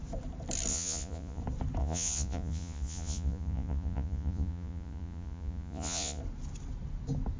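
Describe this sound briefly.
Ratcheting torque wrench clicking in about five short bursts as it is swung back and forth, driving a motor-mount bolt coated in red threadlocker into a partly sheared threaded hole in the engine block. The bolt will not take torque and turns in the damaged threads.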